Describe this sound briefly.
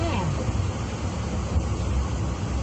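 Cabin running noise of a New Shuttle 1050 series rubber-tyred guideway train under way: a steady low rumble.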